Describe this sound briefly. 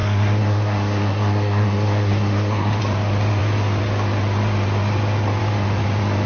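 A steady low hum over an even background whoosh, unchanging in level, with no distinct eating sounds standing out above it.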